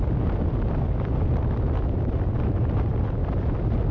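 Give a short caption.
Steady low rumble of road and wind noise from a car on the move.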